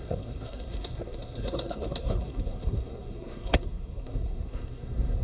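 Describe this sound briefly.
Mountain bike riding down a bumpy dirt trail: a steady low rumble of tyres and wind on the microphone, the bike rattling and clicking over rough ground.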